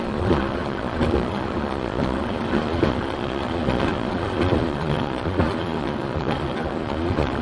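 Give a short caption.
Steady road and tyre noise with a low engine hum, heard from inside a car's cabin while it drives at steady speed, with faint light knocks every so often.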